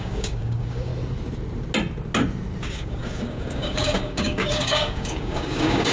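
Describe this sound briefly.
Metal clattering and clanking in irregular bursts, with a few sharp single clinks, as tools and equipment are handled and moved.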